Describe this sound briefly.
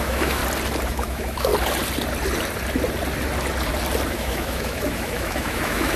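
Ocean waves breaking on a shore.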